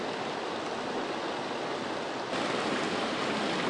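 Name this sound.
river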